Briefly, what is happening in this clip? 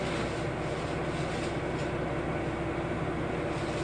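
Steady running hum of a KiHa 201 diesel railcar's engine, heard from inside the passenger car, holding an even pitch.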